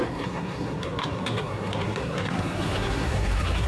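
Small clicks and rattles of a key turning in the lock of a small box and its lid being opened, with a low rumble swelling up near the end.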